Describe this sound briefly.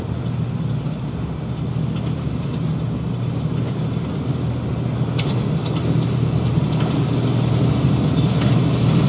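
Miniature railway diesel-hydraulic locomotive with a train of coaches approaching, passing and running away.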